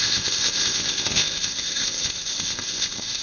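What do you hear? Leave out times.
Stick (arc) welding: the electrode's arc crackling and sizzling.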